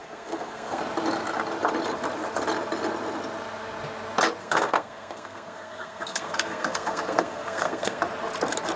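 Ratchet wrench on a long extension clicking rapidly as it backs out the bolt of a diesel fuel filter housing, with two sharper metal knocks about four and a half seconds in.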